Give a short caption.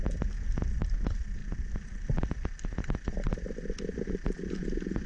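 Underwater sound picked up by a camera in its housing while freediving along a coral reef wall. A low rumble of moving water runs under scattered sharp clicks and crackles, with a faint low hum that comes and goes a few times.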